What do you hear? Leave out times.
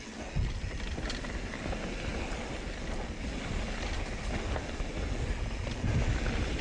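Wind buffeting an action camera's microphone during a fast mountain bike descent on dirt singletrack, over the bike's rolling and rattling.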